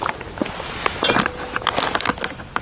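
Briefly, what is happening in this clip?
Black plastic bag crinkling and rustling in gloved hands in several bursts.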